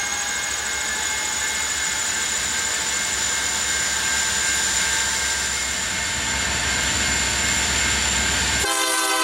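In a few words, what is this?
locomotive horn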